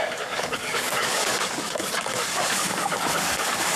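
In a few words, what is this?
fishing tackle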